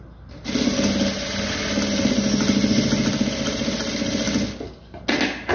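Industrial straight-stitch sewing machine running steadily for about four seconds as it sews a side seam in soft fabric, then stopping. A couple of short sharp clicks follow near the end.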